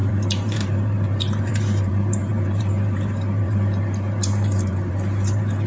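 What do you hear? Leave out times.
Fingers pressing and kneading cooked rice with sambal on a wooden plate, giving soft squishes and small sticky clicks, along with mouth sounds of chewing. A steady low hum runs underneath.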